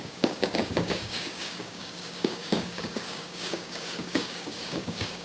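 Kittens' claws scratching and catching on a fabric curtain and sofa upholstery as they climb and scrabble: faint, irregular scratches and small ticks.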